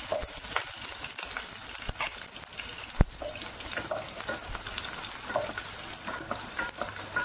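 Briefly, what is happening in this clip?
Sliced onions sizzling steadily in hot oil in a non-stick pan, stirred now and then, with a few sharp knocks as the wooden spatula hits the pan.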